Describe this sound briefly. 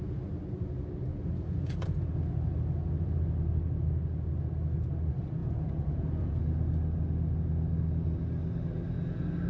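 Skoda Octavia RS engine and tyre noise heard from inside the cabin at speed on a track.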